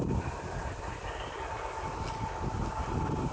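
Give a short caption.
Distant ST44 diesel locomotive (Soviet-built M62, two-stroke V12) running, heard as a low rumble that surges irregularly, with a steady high whine throughout.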